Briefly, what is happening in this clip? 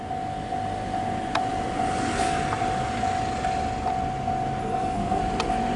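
Japanese railway level-crossing alarm ringing steadily as a train is due.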